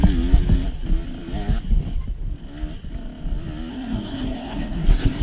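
Dirt bike engine running under uneven throttle, its pitch rising and falling quickly over and over, with low thumps near the start.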